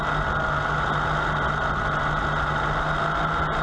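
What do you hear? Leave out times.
Farmall H tractor's four-cylinder engine running steadily on its freshly reinstalled carburetor.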